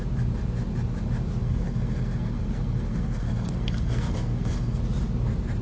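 Graphite pencil scratching lightly on paper in short, repeated shading strokes, over a steady low hum.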